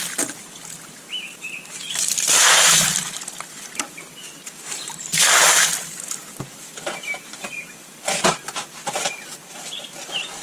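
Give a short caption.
Digging in clay soil with shovels and a pickaxe.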